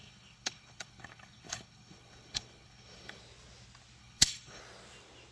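Light clicks and knocks from a Lee-Enfield No. 4 Mk I rifle being handled, scattered through the quiet. The sharpest click comes about three-quarters of the way through.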